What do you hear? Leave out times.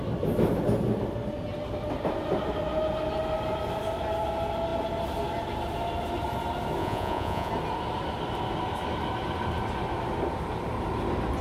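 Inside a Kawasaki C151 MRT train accelerating, its traction motors whining strongly.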